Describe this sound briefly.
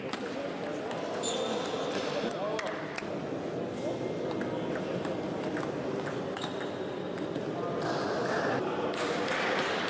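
Table tennis ball being hit back and forth in rallies: repeated sharp clicks of the ball on the rackets and the table, with voices chattering throughout.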